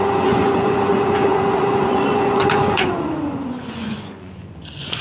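A small electric motor whining steadily. About two and a half seconds in come two sharp clicks, and the whine falls in pitch as the motor winds down.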